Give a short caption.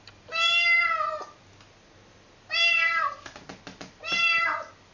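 Siamese kitten meowing over and over.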